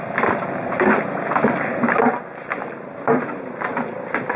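Footsteps on a wooden plank boardwalk, sharp wooden knocks about once a second.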